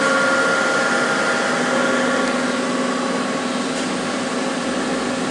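Daewoo Puma 15 CNC lathe running: a steady machine hum and whine holding a few fixed tones, slowly getting quieter.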